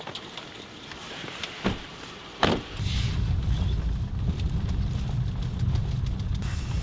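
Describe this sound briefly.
A few metallic clicks and knocks as the diamond-plate dog box door is latched.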